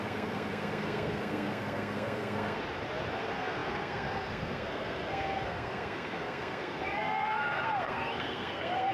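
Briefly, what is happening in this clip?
Beach ambience: a steady wash of surf and wind.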